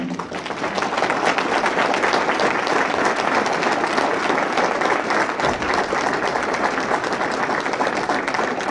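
Audience applauding, dense clapping that starts abruptly and builds to full strength within the first second.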